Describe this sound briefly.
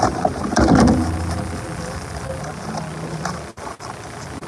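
Potting soil poured from a bag and worked in by hand around a potted tree: scattered rustling, scraping and soft knocks.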